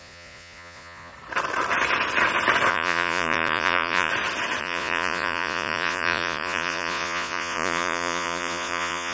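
Cecotec espresso machine's milk frother steaming and frothing milk: a loud, steady hiss that starts suddenly about one and a half seconds in.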